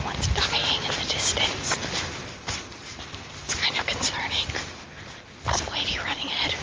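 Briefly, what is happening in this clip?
Breathy, whisper-like sounds of a person walking uphill, broken by irregular knocks and rustles of a handheld phone.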